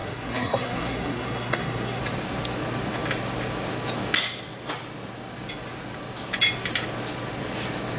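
Scattered metallic clinks and taps of hands and small parts working on a UTV's primary clutch, louder about half a second in, about halfway through and in a quick cluster later on, over a steady low hum.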